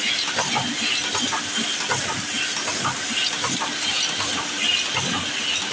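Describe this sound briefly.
A Heidelberg sheet-fed offset press running while feeding 350 gsm card. It makes a steady hiss of air under a dense, rapid mechanical clatter of clicks and knocks.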